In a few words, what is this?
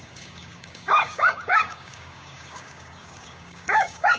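dog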